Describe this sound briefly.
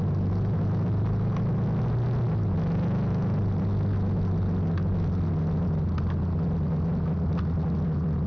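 KTM 390 Adventure's single-cylinder engine running steadily on the move.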